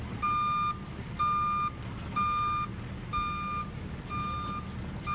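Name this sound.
backup alarm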